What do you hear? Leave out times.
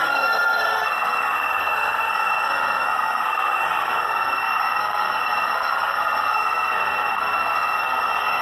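Portable 12-volt high-pressure PCP compressor running, filling an air rifle's cylinder toward 250 bar, with the fast chugging of its piston.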